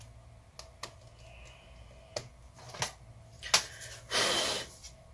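Scattered light clicks and taps of hands handling the internal parts of an opened Dell Inspiron 15 5584 laptop during reassembly, with a brief rushing noise about four and a half seconds in.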